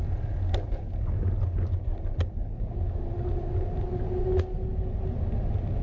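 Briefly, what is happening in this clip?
Steady low rumble of wind and road vibration picked up by a handlebar-mounted camera on a bicycle rolling along a paved path, with a few sharp clicks and knocks from bumps.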